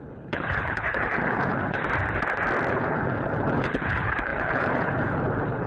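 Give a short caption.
Rifle gunfire and exploding reactive targets going off.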